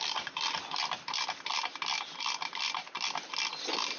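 Hand ratchet clicking steadily, about four clicks a second, as small screws are turned into an aluminium casing.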